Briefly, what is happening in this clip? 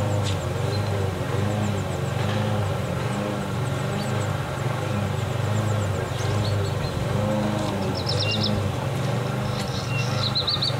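A steady low hum with a regular pulse, with a few faint high chirps of small birds scattered through it.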